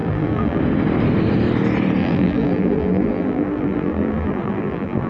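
Street traffic: cars driving close past an intersection. The engine and tyre noise swells as one passes about one and a half seconds in, then slowly fades.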